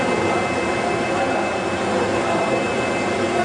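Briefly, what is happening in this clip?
Steady din of hard-candy production-line machinery running: a continuous noisy rush with a few constant high whines.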